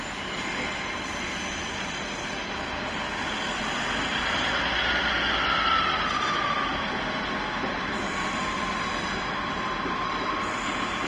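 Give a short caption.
Hitachi Azuma (Class 800/801) train arriving slowly over curved pointwork.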